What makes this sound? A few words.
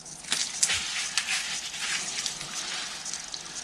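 gloved hands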